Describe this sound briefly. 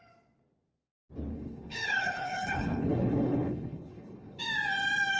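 A young male street cat meowing loudly.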